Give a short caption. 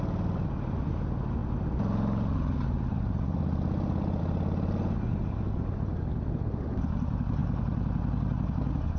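Harley-Davidson Iron 883's air-cooled 883 cc V-twin engine running under way.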